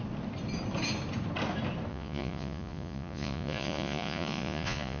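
Steady low rumble from a narrow-gauge train standing at the points, with a sharp click about a second in. About three seconds in, a ground-frame lever is pulled to change the points, clanking and rattling for about a second.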